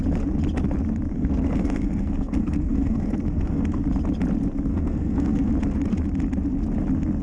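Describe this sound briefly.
Mountain bike on a fast downhill run: constant wind rush on the camera microphone with continuous rattling and knocking from the bike over the rough trail.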